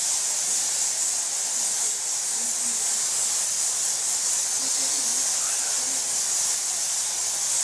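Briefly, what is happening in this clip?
Steady high-pitched hiss at an even level, with faint, distant voices murmuring now and then.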